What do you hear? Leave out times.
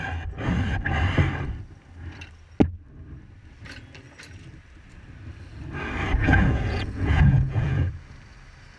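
Muffled rushing and scraping as a lobster trap is hauled out of the water and landed on a boat's deck, heard through a GoPro's waterproof housing.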